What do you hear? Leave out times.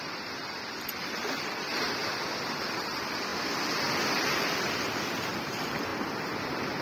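Sea surf washing onto a sandy beach.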